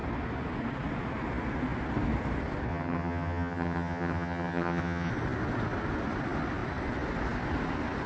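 Steady city road traffic noise: a continuous even rumble of passing cars, with no single vehicle standing out.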